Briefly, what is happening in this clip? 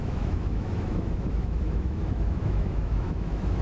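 Wind buffeting the microphone aboard a moving boat on open water: a steady, loud rumble of noise with no breaks.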